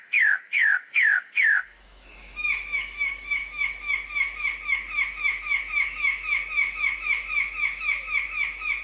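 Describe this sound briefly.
A run of different forest bird calls.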